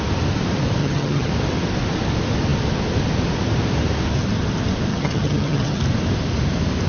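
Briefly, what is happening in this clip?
River water rushing over rocks: a steady, loud rush of water.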